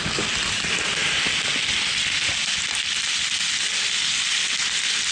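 Sirloin steaks with mushrooms and onions frying in garlic butter in a pan over a wood fire: a steady sizzle with a few sharp pops, the pan being stirred with a spoon.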